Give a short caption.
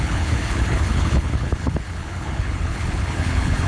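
Motorcycle cruising at highway speed, around 90 km/h, its engine and road noise under a heavy, steady rumble of wind on the microphone.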